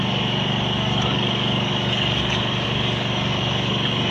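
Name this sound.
underwater camera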